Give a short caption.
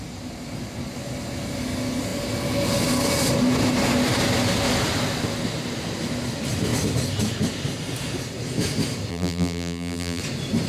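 JR Freight EF510 electric locomotive and its long container freight train passing through at speed.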